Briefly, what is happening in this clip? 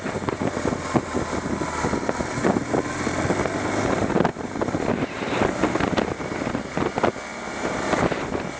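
Motorcycle engine running while riding, its pitch rising and falling through the bends, with wind buffeting the microphone.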